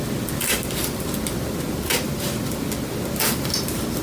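A punch needle threaded with yarn being pushed through a woven seagrass basket: a short, sharp crackling click each time it pierces the weave, three louder punches and a few fainter ones over the four seconds.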